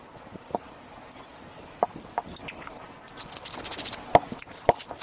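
Tissue paper crinkling and rustling under hands, densest for about a second around the middle, with scattered small clicks and two sharper knocks near the end from the aluminium moka pot's parts being handled.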